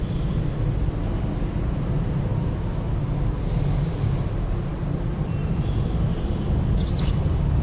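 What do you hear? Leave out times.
A steady high-pitched insect trill, unbroken, over a low steady background hum.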